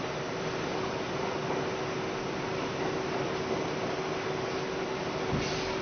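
Inside an R62A subway car running along a station platform as it slows: a steady rumble of wheels and running gear with a constant hum over it, and one sharp clunk about five and a half seconds in.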